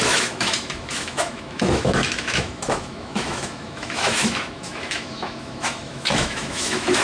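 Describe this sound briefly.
Cardboard and styrofoam packing being handled while a large flat-panel display is unboxed: irregular rustling and scraping, with a few sharp knocks.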